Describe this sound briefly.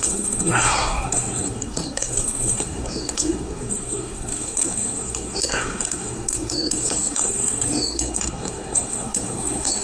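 Small campfire crackling with irregular sharp pops and snaps.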